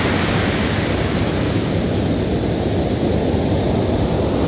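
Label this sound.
ocean waves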